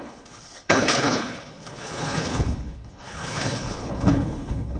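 Wooden blocks being pulled out and moved: a sharp knock about a second in, then scraping and rumbling with a few smaller knocks.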